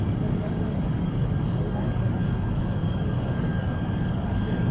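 KTM Komuter electric train pulling into an underground platform: a steady low rumble with a high squeal as it slows, the squeal rising a little and then falling before it cuts off as the train stops near the end.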